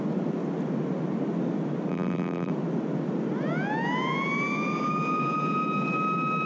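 Tippy Dam's warning siren winds up about three and a half seconds in, rising quickly in pitch and then holding one steady tone. It signals that the dam is about to let more water through. A steady rushing noise runs underneath.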